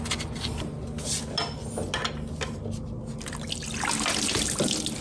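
Engine coolant trickling and splattering out of a Honda 3.5L V6 block as its water pump comes off, with scattered clicks and one sharp click a little under one and a half seconds in. The spill gets heavier about three and a half seconds in.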